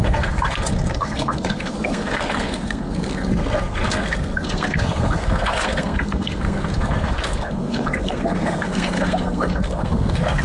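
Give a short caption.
Lake water lapping and trickling against the hull of a moving canoe, with many small splashes and drips.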